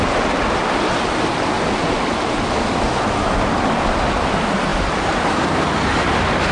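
Steady rushing roar of a river in flood, fast brown water pouring past and under a footbridge.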